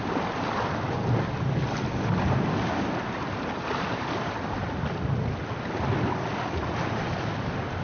Russia, The White Sea - The White Sea, The Karelia shore
The White Sea, The Karelia shore. The recording was made during a trip to shore the White Sea.
Запись сделана во время путешествия по берегу Белого моря. Карельский берег.
Recorded on Zoom H4n
Republic of Karelia, Russia, 22 June 2012, 09:00